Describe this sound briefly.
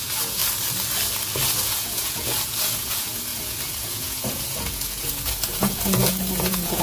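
Raw rice with meat strips and mushroom slices sizzling in oil in a nonstick wok, stirred and scraped around by a wooden spatula, with scattered knocks of the spatula against the pan. The uncooked rice is being stir-fried dry in the oil.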